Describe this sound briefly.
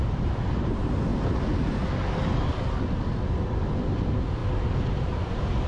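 Riding noise from a moving motorbike: steady wind buffeting the camera microphone over the rumble of the engine and road.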